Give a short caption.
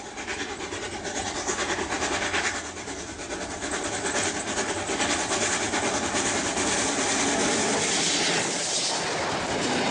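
Steam locomotive approaching along the track, growing steadily louder.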